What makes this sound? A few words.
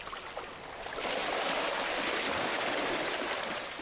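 waves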